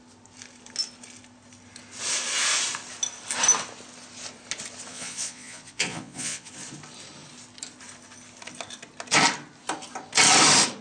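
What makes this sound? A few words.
power tool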